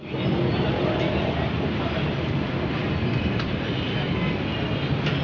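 Fish deep-frying in a large pan of oil over a wood fire: a steady sizzle with a few short crackles. Underneath are a low, constant rumble and background voices.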